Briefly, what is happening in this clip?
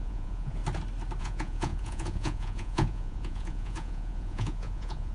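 Cat's claws raking a sisal-rope scratching post: faint, irregular clicks and scratches that come in small flurries.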